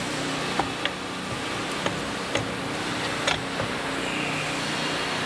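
A handful of short metallic clicks and clinks, about six, from parts being handled and fitted at an electric bike's rear wheel hub, over a steady background hum.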